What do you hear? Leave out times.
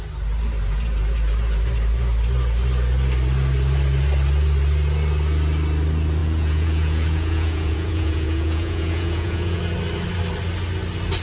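Heavy truck's Cummins ISM diesel engine running steadily with a deep rumble, its pitch rising and falling a little as it pulls.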